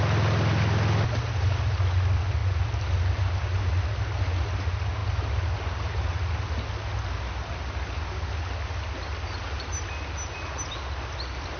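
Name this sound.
stream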